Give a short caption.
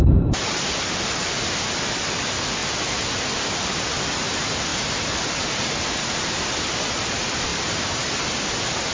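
Mostly a steady, even hiss of white noise, static.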